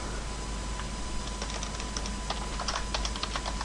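Typing on a computer keyboard: a quick run of keystrokes that starts about one and a half seconds in.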